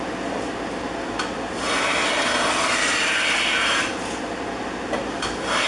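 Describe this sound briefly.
Stanley No. 130 double-end block plane.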